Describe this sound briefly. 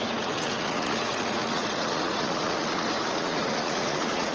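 Boat engines running at low speed on the river, with the hiss of water wash.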